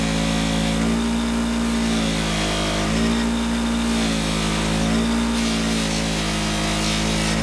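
Central Machinery bench grinder running a buffing wheel, a steady motor hum that wavers in pitch every two seconds or so as a stainless steel bolt is held against the wheel and polished with red rouge.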